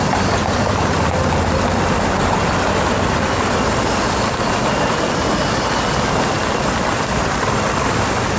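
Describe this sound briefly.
Steady splashing of a fountain, heard as an even hiss of running water under street traffic.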